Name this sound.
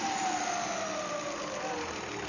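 turbocharger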